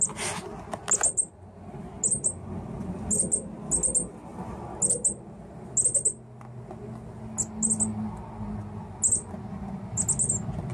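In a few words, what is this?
northern cardinal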